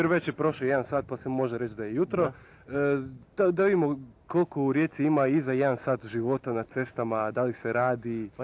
Rijeka, Croatia, Archive - Radio 051 Interview, Taxi
Radio 051 interviews in the streets of Rijeka in 1994.
Interviews was recorded and conducted by Goggy Walker, cassette tape was digitising by Robert Merlak. Editing and location input by Damir Kustić.